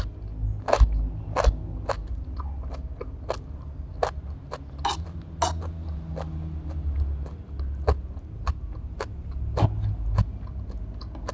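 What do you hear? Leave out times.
Close-miked chewing and crunching of stir-fried bean sprouts and crab roe, with many sharp clicks and taps of eating. The bean sprouts are cooked only half-done, so they crunch.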